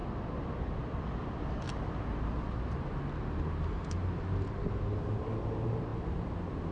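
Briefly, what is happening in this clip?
Street traffic.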